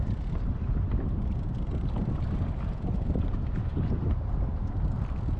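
Wind buffeting the microphone on open water: a steady low rumble.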